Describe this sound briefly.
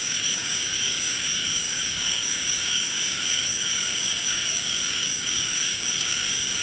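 A continuous chorus of crickets and other night insects, an unbroken shrill trilling that holds steady throughout.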